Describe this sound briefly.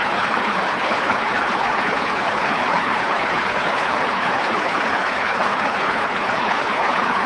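A small icicle-fringed stream running over rocks, a steady splashing flow of water.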